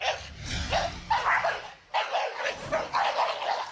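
American Pit Bull Terrier barking rapidly and repeatedly, with a short pause about halfway through.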